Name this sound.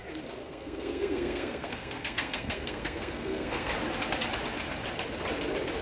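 pigeon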